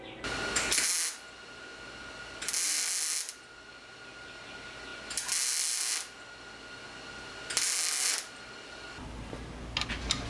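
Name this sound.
ratchet wrench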